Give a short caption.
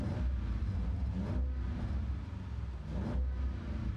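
2020 Audi S8's twin-turbo V8 running through a full titanium aftermarket exhaust under acceleration, a deep steady rumble whose pitch climbs and drops several times as the car pulls and shifts. The exhaust note stays fairly subdued.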